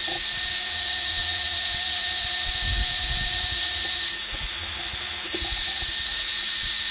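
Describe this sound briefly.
Small handheld heat gun running, its fan blowing hot air in a steady hiss with a faint high whine, heating thread-locked motor-mount screws to loosen the thread locker.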